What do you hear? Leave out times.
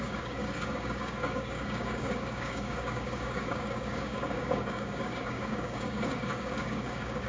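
Aquarium air bubbler: a steady stream of air bubbles rising and bubbling at the water surface, with a low steady hum underneath.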